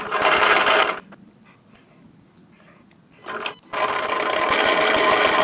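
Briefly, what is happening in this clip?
Small metal lathe running in back gear with a steady whining hum, started and stopped again and again during single-point thread-cutting passes.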